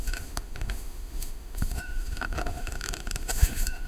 Sound effects > Objects / House appliances
Squeezing-glass-with-fingers
A stereo recording of squeezing an empty glass with my fingers that I've made in order to create some surface/texture sound with a bit of tension for a horror short I'm making. Recorded with Zoom H5.
fingers, squeeze, surface